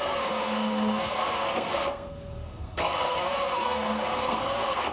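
A motor runs with a steady, slightly wavering whine under load and cuts out twice for about a second.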